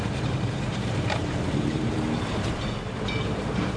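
Mercury outboard motor on a small jon boat running steadily at low speed as the boat motors past, a continuous low engine drone with the wash of its wake.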